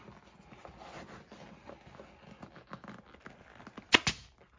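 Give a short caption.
Pneumatic upholstery stapler firing staples through vinyl into an ATV seat's plastic base. The sharp shots come in quick pairs.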